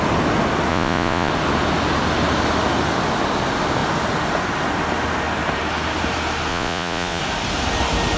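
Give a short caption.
Steady rush of ocean surf breaking on a beach, with a faint low drone underneath.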